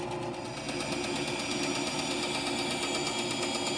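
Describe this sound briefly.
A Rikon 10-305 10-inch bandsaw running steadily and cutting wood fed along its fence, with a repeated click from the blade weld striking the rear thrust bearing: the bearing needs adjusting.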